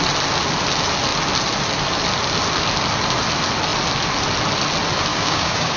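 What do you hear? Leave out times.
Heavy rain pouring steadily onto a wet paved street and puddles, an even hiss.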